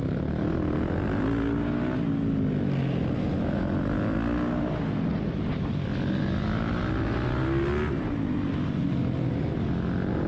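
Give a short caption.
Yamaha YZ450F supermoto's 450 cc single-cylinder four-stroke engine heard onboard at race pace, revving up through the gears again and again and dropping back between each run.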